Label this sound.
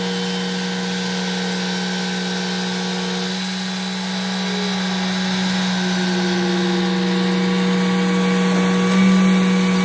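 sawmill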